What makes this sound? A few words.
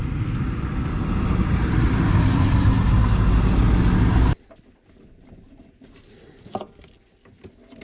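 machine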